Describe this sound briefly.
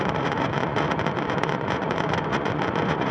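Steady in-flight drone of airflow and jet engines inside a KC-135 Stratotanker's boom operator pod, unbroken, with a few steady hums running through it.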